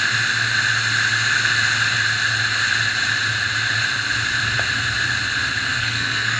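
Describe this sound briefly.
Car driving on a road.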